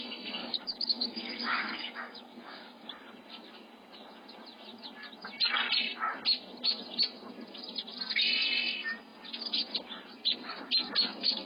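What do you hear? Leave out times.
Crane chicks peeping: faint short, high-pitched chirps that come in bunches, again and again.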